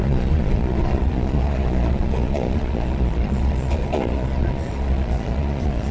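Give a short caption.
Car driving slowly in city traffic: a steady low rumble of engine and road noise that swells and eases, with scattered short knocks. Indistinct voices sound faintly over it.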